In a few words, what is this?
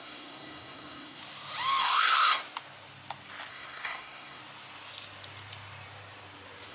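drill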